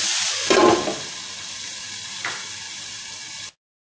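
Diced bitter gourd and jackfruit seeds sizzling in oil in a non-stick frying pan, with one louder stirring scrape under a second in. The sizzle then goes on faintly and cuts off suddenly near the end.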